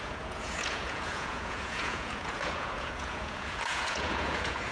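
Rink noise during a hockey game: a steady background hum with several sharp knocks of sticks, puck and boards. The loudest knock comes a little before four seconds in.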